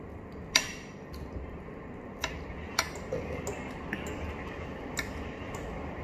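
Spoon and fork clinking and scraping against a plate while eating, about six separate sharp clinks, the loudest about a second in and near the middle.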